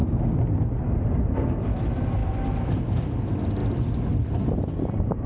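Crazy Mouse spinning coaster car running along its steel track: a steady low rumble of the wheels on the rails, with some wind on the microphone.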